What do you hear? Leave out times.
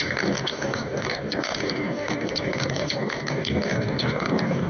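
Raw rice grains giving a dense, continuous run of small crisp clicks and crackles, with a few louder clicks standing out.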